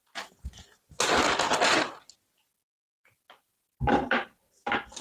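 Brown pattern paper rustling and crinkling as a sheet is handled and laid down, in a few short bursts, the longest lasting about a second.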